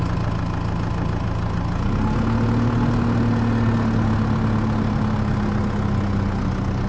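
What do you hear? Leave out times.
Engine sound, most likely laid over the picture, since toy trailers have no motor.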